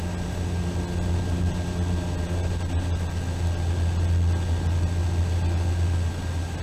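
Bus cruising on an interstate highway, heard from inside the cabin: a steady low rumble of engine and road noise with a faint thin whine above it, easing slightly about five and a half seconds in.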